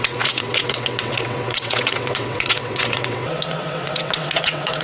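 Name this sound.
plastic packet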